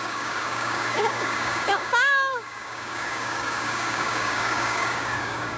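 Handheld leaf blower running steadily, clearing leaves off the edge of a shed roof.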